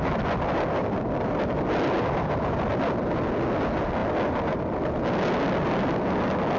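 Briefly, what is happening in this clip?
Heavy wind rush on the camera microphone from a motorcycle cruising at about 75 km/h, with the CFMoto 250NK's single-cylinder engine running at a steady speed underneath. The sound is loud and unbroken throughout.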